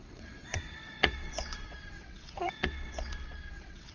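Domestic fowl clucking in short calls. Two sharp knocks each ring on for about a second.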